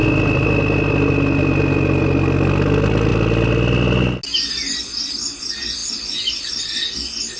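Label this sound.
engine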